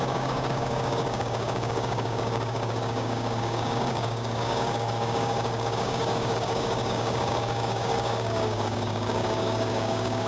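Cessna 172's piston engine and propeller running steadily at takeoff power, heard inside the cockpit, as the aircraft lifts off and climbs away after a touch-and-go. The engine tone dips slightly about seven and a half seconds in.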